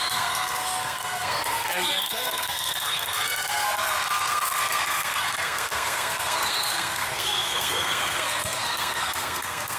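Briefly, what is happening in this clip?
Din of a busy volleyball hall: players and spectators calling out across several courts, volleyballs being hit and bouncing, with short high shoe squeaks on the court floor, all echoing in the big hall.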